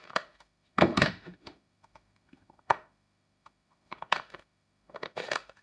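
A plastic-cased ink pad and a clear acrylic stamp block being handled and pressed onto paper while inking and stamping. It comes as five short bursts of taps and knocks, about a second or so apart.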